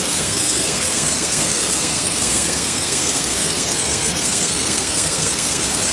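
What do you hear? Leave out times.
A thin waterfall splashing steadily into a pool: a continuous, even hiss of falling water that does not change.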